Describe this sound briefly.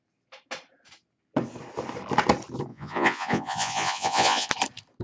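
A cardboard trading-card hobby box being opened by hand and its sealed foil card packs slid out and set down: scattered rustles and scrapes.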